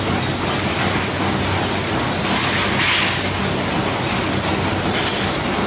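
Ham sausage machine running: a steady mechanical drone with a low hum. Pairs of short high-pitched chirps come three times, and there is a short hiss about two and a half seconds in.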